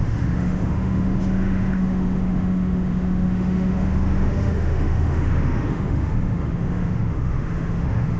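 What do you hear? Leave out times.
Iveco Eurocargo delivery truck heard from inside the cab while driving slowly: a steady low engine drone with road noise.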